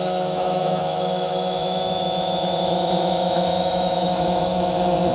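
Multirotor drone's propellers humming steadily in flight, a buzz of several tones whose pitch wavers slightly as the drone turns through the figure-eight.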